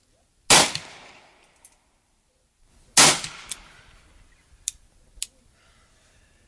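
Two revolver shots from a French ordnance service revolver, about two and a half seconds apart, each with a short echoing tail, followed by two light clicks. The reports are light for a service revolver, 'like a 22', from ammunition the shooters suspect is underpowered.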